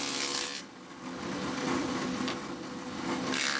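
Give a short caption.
Thickness planer running steadily, with pine boards fed through its cutter head: louder planing noise in two long passes, with a short dip between them.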